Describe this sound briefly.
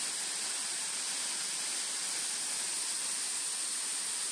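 Waterfall rushing steadily into a pool.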